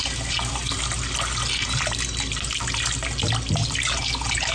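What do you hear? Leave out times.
Black glutinous rice being rinsed in a stainless steel pot.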